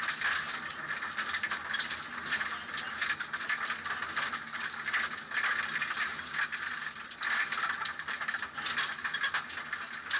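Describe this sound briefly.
Suzuki Swift 1600 N2 rally car at speed, heard from inside its caged, stripped cabin: the 1.6-litre four-cylinder engine running under dense rattling and clatter.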